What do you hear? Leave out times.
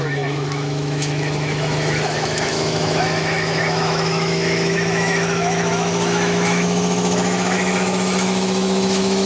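Dodge Ram diesel pickup pulling a sled at full throttle.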